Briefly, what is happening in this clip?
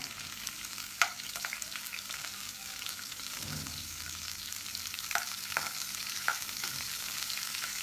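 Finely chopped garlic sizzling in hot oil in a kadhai, with a steady hiss, while a steel spoon stirs it and now and then clicks and scrapes against the pan. This is the garlic tempering (phodni), fried until it turns pinkish.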